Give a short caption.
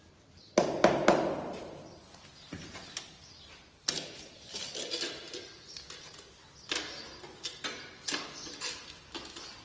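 Hand work on a skirting tile and cement mortar.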